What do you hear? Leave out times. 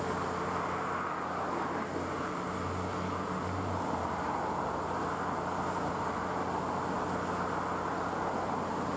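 Class 66 diesel-electric locomotive's two-stroke V12 engine running with a steady low drone as it hauls a loaded freight train past, with the noise of the wagons on the rails over it.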